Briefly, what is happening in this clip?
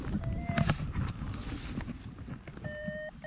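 Handling noise: a coat's fabric rubbing and knocking against the camera's microphone as the camera swings, with wind buffeting.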